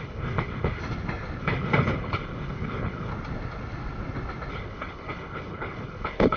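Indian Railways sleeper-class passenger coach running at speed, heard from its open window: a steady rumble with scattered irregular clicks and knocks from the wheels and rails. One sharp, loud click comes near the end.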